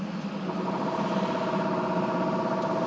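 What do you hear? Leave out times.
Bogdan trolleybus's on-board air compressor running steadily, heard from inside the cabin as a hum of several steady tones while the vehicle stands.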